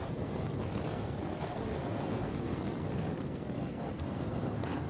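Strong wind buffeting the microphone over the steady running of two diesel railcars pulling out of the station side by side.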